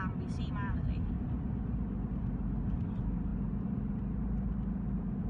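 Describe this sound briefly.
Steady road and engine noise from inside a car driving through a road tunnel, with a low drone.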